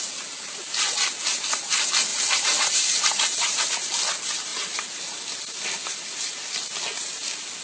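A jet of water hissing and splattering, with repeated splashy spatters as a dog bites into the stream. The spatters come thickest about a half to two and a half seconds in.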